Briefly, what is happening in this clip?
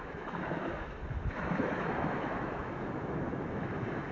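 Sea waves washing in.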